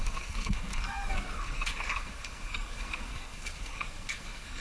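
Low rumble of wind on the microphone, with a few faint scattered clicks and a short faint whistling glide about half a second in.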